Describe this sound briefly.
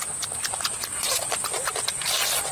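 A young monkey squealing.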